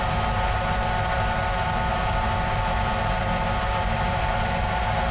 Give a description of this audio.
the resonance inside a window frame at the base of a mountain watchtower which also provided power to a ski-lift